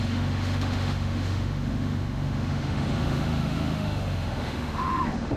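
Dinghy outboard motor running steadily under way, with water rushing and splashing past the hull.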